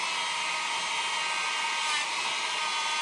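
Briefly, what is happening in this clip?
Dremel rotary tool with a stainless steel wire brush wheel, spinning at speed and scrubbing old gasket material off the base of a chainsaw cylinder: a steady high whine over a scratchy rasp.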